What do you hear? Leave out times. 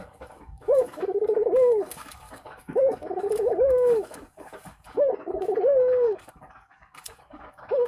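Ringneck dove cooing in the nest.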